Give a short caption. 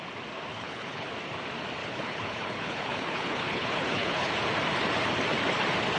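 Small waterfall pouring over rocks into a stream pool: a steady, loud rush of water.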